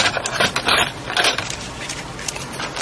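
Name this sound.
craft supplies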